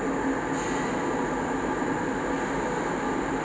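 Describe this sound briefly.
Steady, loud din of factory machinery on a water-heater tank enamel-coating line.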